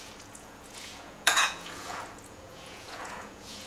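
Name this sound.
spoon and bowl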